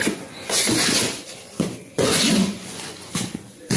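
Cardboard packaging and a plastic sheet being handled as a fan's box is opened: a few bursts of scraping and rustling with short pauses between.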